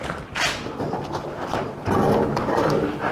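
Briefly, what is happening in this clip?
Masking tape peeling off the steel cab corner as a taped brown-paper template is pulled away.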